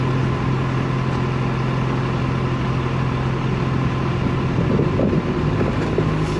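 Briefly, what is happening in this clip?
Ford Bronco's engine running steadily at crawling speed.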